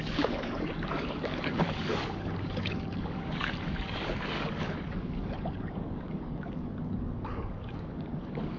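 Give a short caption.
Wind buffeting the microphone over choppy lake water, with waves slapping and splashing against a kayak's hull.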